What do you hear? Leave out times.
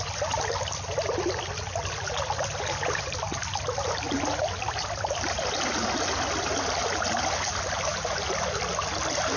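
Water splashing and trickling, with many small irregular splashes throughout.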